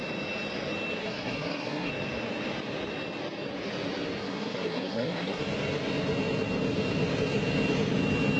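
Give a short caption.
Diesel freight locomotives hauling a long container train, their rumble growing steadily louder as they approach.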